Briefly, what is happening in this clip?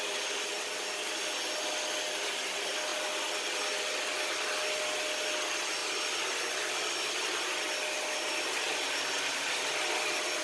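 Dyson DC41 Animal Complete upright ball vacuum running steadily, a motor whine over a constant rush of airflow.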